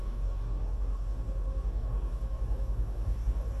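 Cab noise of a semi truck at highway speed: a steady, loud low drone of engine and road rumble, with a faint steady tone riding on top.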